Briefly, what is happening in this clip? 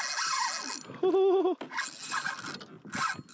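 Spinning reel's drag screaming as a freshly hooked big fish strips line off in a hard run.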